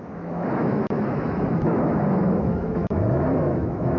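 A film soundtrack of a vehicle engine running under heavy noise, its pitch shifting in the middle, with two brief dropouts at edits.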